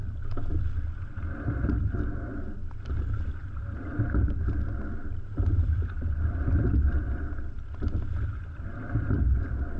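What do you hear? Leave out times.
Single racing scull under way at a steady rowing rhythm.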